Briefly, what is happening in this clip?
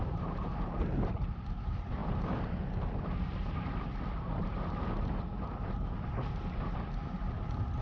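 Wind buffeting the microphone while cycling: a steady low rumble with a faint constant hum above it.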